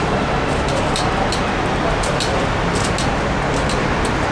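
Busy ambience at a street-front kebab counter: a steady low din with frequent, irregular sharp clicks and clinks, like utensils on metal.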